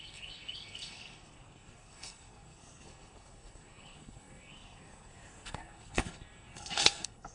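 Small birds chirping in short repeated notes over a low outdoor background hiss, with a few sharp clicks near the end.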